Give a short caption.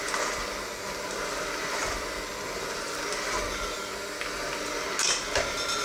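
Electric hand mixer running steadily, its beaters working a thick mixture in a stainless steel bowl. The beaters knock against the bowl now and then.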